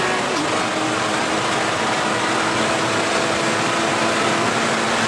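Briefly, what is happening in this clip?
Porsche Cayman race car's flat-six engine heard from inside the cockpit, running hard at high revs on a fast lap over loud wind and road noise.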